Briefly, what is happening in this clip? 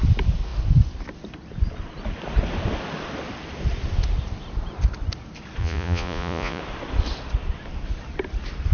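Wind buffeting the microphone in gusts over the wash of small waves breaking on the shore.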